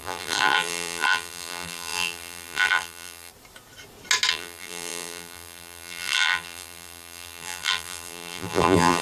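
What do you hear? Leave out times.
Metal parts and hand tools clinking and tapping against a chainsaw's housing as it is worked on by hand: irregular sharp clinks.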